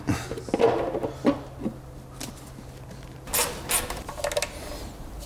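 A few clunks and knocks as a cast-aluminium valve cover is set down and seated on the cylinder head of a BMW M70 V12 engine, the loudest about half a second in. Softer taps and handling noise follow.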